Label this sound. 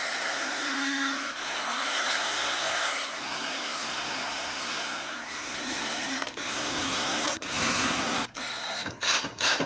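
power tool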